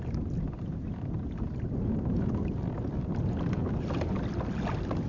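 Wind rumbling on the microphone, with small waves slapping against a kayak's hull.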